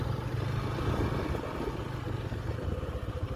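Honda CB150F's single-cylinder four-stroke engine running steadily at low revs as the bike is ridden slowly over soft mud.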